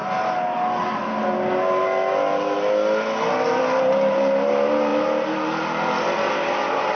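Several Maserati GranTurismo MC Trofeo race cars running at speed, their V8 engine notes overlapping at different pitches. The notes rise and grow loudest about halfway through, then ease off a little.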